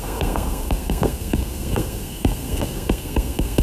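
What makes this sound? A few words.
stylus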